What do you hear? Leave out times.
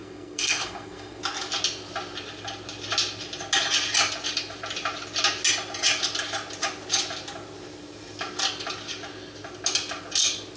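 Screws being loosened and backed out of the heater's metal parts with a hand tool: irregular runs of small clicks and ticks, with brief pauses between runs.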